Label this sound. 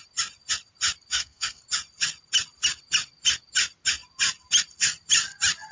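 insect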